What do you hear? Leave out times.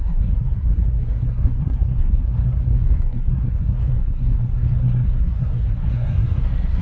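Car driving slowly, heard from inside: a steady low rumble of engine and tyres on the road.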